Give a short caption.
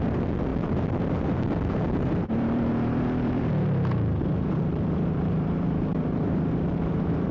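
1996 Honda Shadow 1100 V-twin engine heard from the rider's seat, with wind rushing over the microphone.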